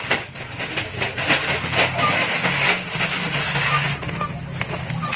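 Lumps of charcoal tipped from a plastic bag onto a heap of dry corn cobs, rattling and clattering with the bag crinkling; the clatter stops about three and a half seconds in, and a single sharp click follows near the end.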